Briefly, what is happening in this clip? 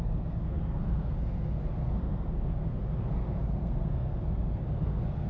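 Scania P410 truck driving along, heard from inside the cab: a constant low rumble of engine and road noise with no change in pace.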